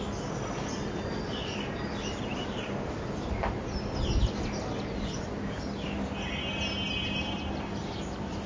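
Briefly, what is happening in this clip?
Outdoor birds chirping and calling on and off.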